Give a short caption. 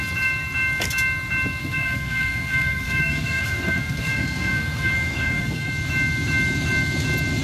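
Freight train rumbling past on the near track.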